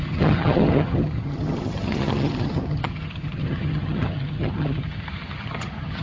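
Airflow buffeting the camera's microphone during a parachute descent: a steady, loud low rumbling rush with a few faint ticks.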